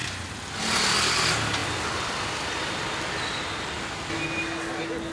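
Busy street traffic with a bus passing close by: engine rumble and a louder rush of noise about half a second in. A steady held tone comes in near the end.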